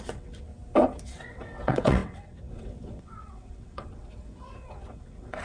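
Hard plastic power supply box and a small metal bracket being handled on a workbench: a few sharp knocks and clatters, the loudest a close pair about one and a half seconds in, with faint clicks after.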